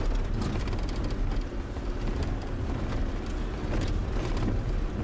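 Safari vehicle driving, heard from inside the cabin: a steady low rumble of engine and tyres, with scattered short knocks and rattles.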